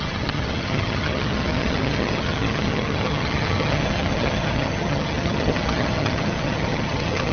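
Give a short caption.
Car engine idling with tyre noise as the car creeps forward over asphalt, slowly growing louder.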